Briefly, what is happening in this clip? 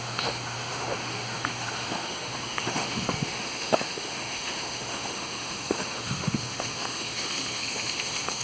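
Running water trickling steadily, with a few scattered clicks.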